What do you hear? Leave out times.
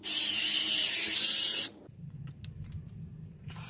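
A cordless drill spins a rusty angle-grinder armature in two short bursts while sandpaper held against it polishes the rotor, giving a high hiss.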